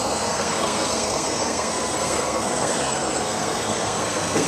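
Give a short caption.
Steady street traffic noise.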